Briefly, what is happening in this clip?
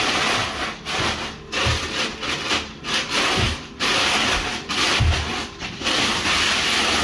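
Clear plastic wrapping rustling and crinkling in bursts as packing is dug through inside a large cardboard crate, with a few dull knocks against the box.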